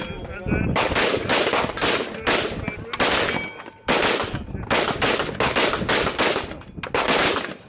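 AR-style semi-automatic rifle fired in a long rapid string, about two shots a second.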